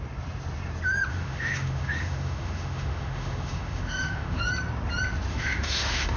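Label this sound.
ladle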